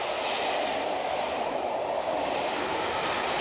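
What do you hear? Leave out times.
An LMS Black Five steam locomotive and its train of coaches running through a station at speed.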